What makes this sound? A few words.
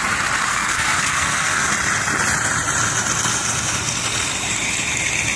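rushing water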